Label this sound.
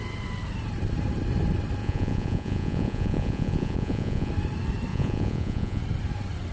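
motorcycle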